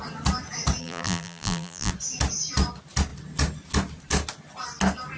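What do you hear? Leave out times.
A 12 mm half-round woodcarving gouge cutting a channel into a wooden board in quick short strokes.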